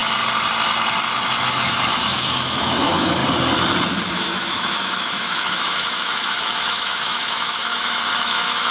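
Two spark plugs buzzing steadily as capacitor-discharge ignition units fire rapid multiple sparks through the coils. The ignition is running in regular multiple-spark-discharge mode, triggered by reed switches off a spinning magnet rotor.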